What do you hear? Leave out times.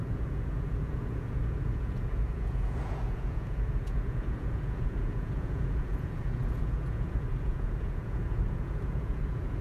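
A car driving along a road, heard from inside the cabin: a steady low rumble of engine and tyre noise, with a few faint clicks.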